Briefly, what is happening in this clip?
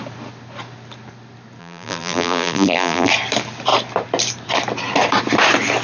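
A cardboard mailer box being opened by hand, with irregular crackling and tearing of its tape and flaps.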